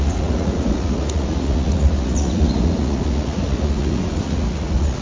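Outdoor ambience: a steady low rumble with a few faint high chirps and a single sharp tick about a second in.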